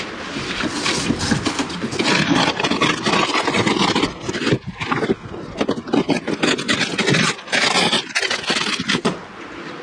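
Long cardboard umbrella box being turned over and shifted on artificial grass: a run of scraping and rubbing with sharp knocks, starting about one and a half seconds in and stopping about a second before the end.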